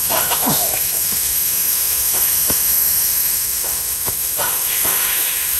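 Garden hose spray nozzle hissing steadily as a fine spray of water hits a horse's wet coat, with a few short knocks.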